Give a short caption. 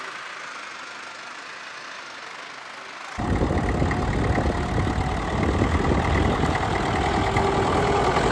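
Case IH tractor's diesel engine working steadily as it pulls a mounted reversible plough, slowly growing louder.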